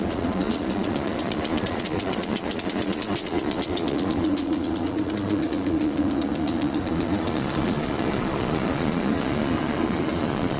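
Freight train passing close by: the last EMD diesel locomotives, a Buffalo & Pittsburgh SD60M and a Canadian National SD70M-2, run past with a steady engine hum over the rumble and rapid ticking of steel wheels on the rails. The engine hum fades about two-thirds of the way in, leaving tank cars rolling by.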